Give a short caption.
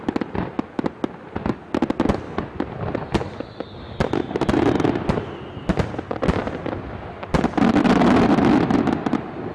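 Fireworks finale: a dense, continuous barrage of aerial shells launching and bursting, bang after bang.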